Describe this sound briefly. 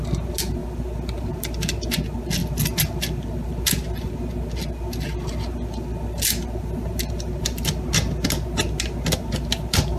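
.177 calibre BBs clicking against each other and the plastic as they are pushed through the ball grooves of a 3D-printed linear bearing carriage with a screwdriver: sharp, irregular clicks over a low steady hum.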